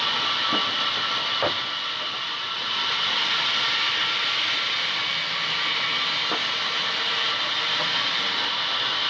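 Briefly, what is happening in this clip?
Sawmill band saw running and cutting rain tree wood into slices.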